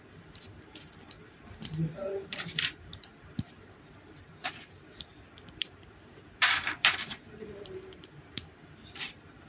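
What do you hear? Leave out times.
Plastic Lego pieces handled and pressed together in the fingers: scattered light clicks and taps, with a few louder snaps.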